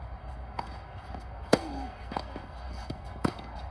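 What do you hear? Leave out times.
Tennis ball struck by rackets during a rally.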